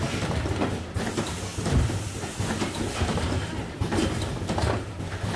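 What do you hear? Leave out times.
Automatic cartoning machine running: a steady mechanical clatter of its rotary turret and folding mechanism.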